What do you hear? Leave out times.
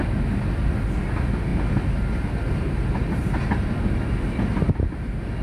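Freight train cars, including tank cars, rolling past at steady speed: a continuous rumble of steel wheels on rail with many small clicks and clacks as the wheels cross rail joints.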